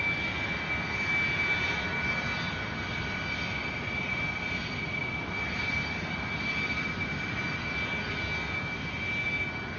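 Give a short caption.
Electric motor and propeller of a low-flying camera drone, heard from on board: a steady high whine over a rushing noise.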